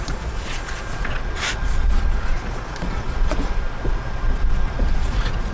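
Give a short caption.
Fillet knife slicing through a large swordfish loin on a cleaning table, over a steady low rumble and a faint steady high hum, with a few sharp clicks.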